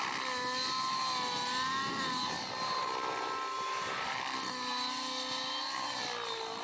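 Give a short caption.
Nitro-engined Rave 90 radio-controlled helicopter flying. Its engine and rotor sound rise and fall in pitch again and again as it manoeuvres.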